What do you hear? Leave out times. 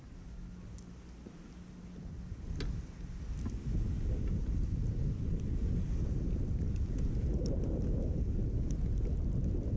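Wind buffeting a GoPro 5 action camera's microphone while skiing downhill, a loud low rumble.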